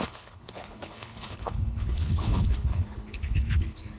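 Handling noise from a rolled diamond painting canvas being spread out and pressed flat on a table: soft rustling and crinkling with irregular low thumps. A faint steady hum comes in about a second in.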